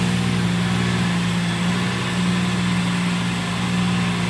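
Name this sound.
mini tractor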